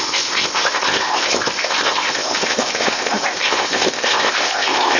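Pigs eating wet mash from a trough: a fast, dense run of wet chomping, smacking and slurping, with chickens pecking in among them.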